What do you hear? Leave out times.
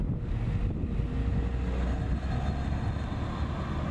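Diesel-electric locomotives (two BNSF GE ES44s and a CSX EMD SD60) rumbling steadily as they move slowly past in a light-engine move.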